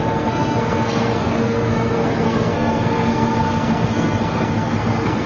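Stack-type flexo printing machine running, printing aluminium foil: a loud, steady mechanical rumble with a constant whine.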